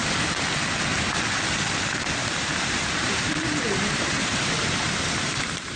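Korean beef (hanwoo) sizzling on a hot black griddle pan: a steady frying hiss with a few sharp pops scattered through it.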